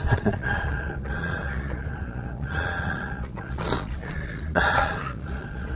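A person breathing hard close to the microphone, roughly one breath a second, with a low rumble underneath.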